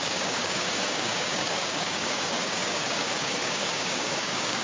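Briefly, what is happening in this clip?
Large water-cooled stone-cutting circular saw grinding into a hard river stone held against the blade by hand: a loud, steady hissing grind that holds unchanged throughout.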